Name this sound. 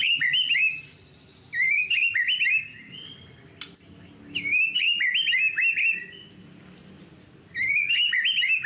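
songbird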